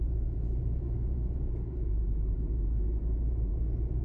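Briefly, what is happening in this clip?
Low rumble of a car's engine and tyre noise heard from inside the cabin.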